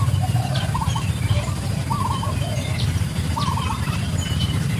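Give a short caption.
Birds calling over a steady low rumble.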